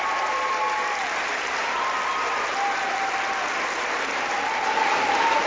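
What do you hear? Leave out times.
Audience applauding steadily, with high cheering voices held over the clapping.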